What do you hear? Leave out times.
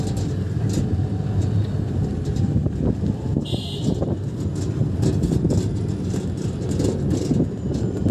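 Auto-rickshaw in motion heard from the passenger seat.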